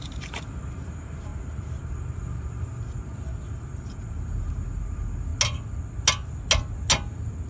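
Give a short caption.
Sharp metallic clinks and taps of a hammer striking a wrench on the 16 mm caliper bracket bolts of a car's rear brake, to break the bolts loose.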